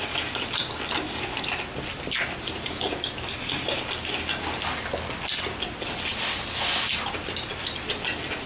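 Chewing a mouthful of sauce-coated seafood, with soft wet mouth clicks and smacks scattered through and one sharper click a little past halfway.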